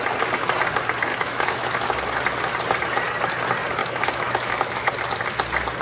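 Audience applauding: a dense patter of many hands clapping, with a brief whistle near the start.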